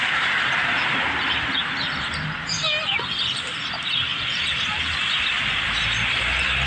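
Outdoor background of a steady high hiss with a low rumble, and a few short bird chirps about three seconds in.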